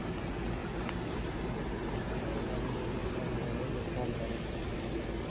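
Steady outdoor background noise: an even low rumble with a hiss, unchanging throughout.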